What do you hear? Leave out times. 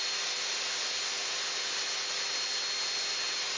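Electric belt sander running with a steady whine and an abrasive hiss. Its pitch dips several times as a small piece of wood is pressed against the moving belt and the motor slows under the load.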